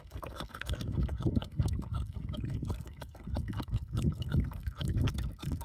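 Water pouring from a plastic jug's flexible spout into water standing in a PVC test ring, with uneven pulses of splashing and gurgling, as the ring is kept topped up for an infiltration test of porous asphalt.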